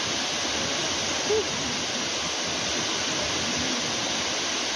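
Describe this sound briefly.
Steady rush of water from a waterfall, an even hiss with no rhythm.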